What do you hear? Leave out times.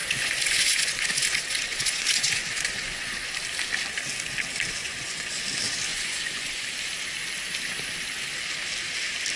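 Bicycle riding along a path: steady tyre and wind noise.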